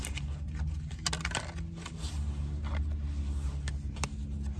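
Tarot cards being shuffled and handled, with a scattering of light card clicks and flicks, over the steady low hum of a car's idling engine.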